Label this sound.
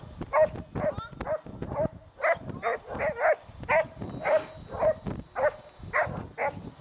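dog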